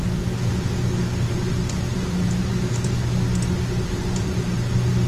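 Steady low hum of background room noise, with a few faint short clicks.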